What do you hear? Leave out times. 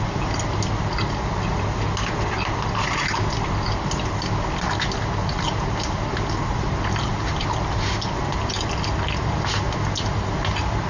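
A person eating.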